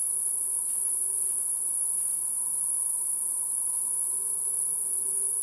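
Steady, high-pitched insect chorus, unbroken, with a few faint ticks.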